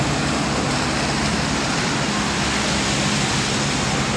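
Steady rush of floodwater over a road, with a vehicle engine's low, even hum underneath as it drives through the water.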